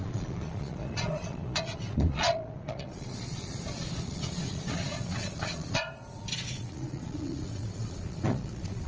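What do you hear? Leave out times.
Flat metal scraper scraping and tapping on a hot iron griddle, several separate strokes, while green masala fries on it.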